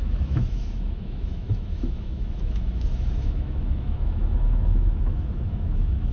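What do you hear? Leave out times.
Car driving through city streets in the rain: a steady low road rumble with a few sharp knocks and short hissing swishes of tyres on the wet road.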